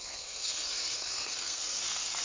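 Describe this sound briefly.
Marinated fish pieces sizzling in hot mustard oil in a kadhai, a steady loud hiss.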